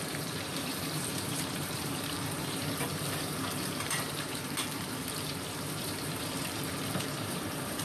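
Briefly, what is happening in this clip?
Pieces of hairtail fish frying in a pan of hot oil: a steady sizzle with a few sharp clicks along the way.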